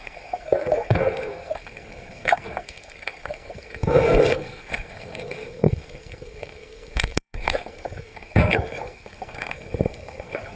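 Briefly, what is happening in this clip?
Underwater water noise heard by a submerged camera.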